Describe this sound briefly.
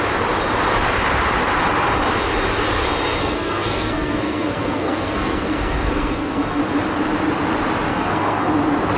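Jet engines of a widebody cargo airliner running at takeoff power. It is a continuous rumble and roar that swells and fades several times, with a faint high whine over it.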